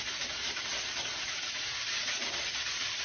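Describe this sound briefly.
Spray adhesive hissing out of a spray nozzle onto upholstery foam in five bursts.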